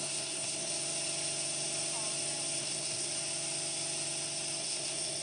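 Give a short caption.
Self-propelled pulse laser cleaning machine running as it cleans ceramic tile: a steady hum with several held tones under a loud, even high hiss.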